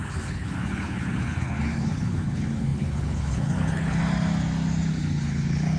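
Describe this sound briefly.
Vehicle engine revving hard while doing donuts.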